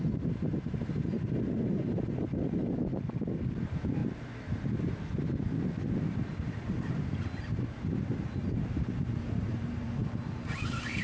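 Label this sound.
wind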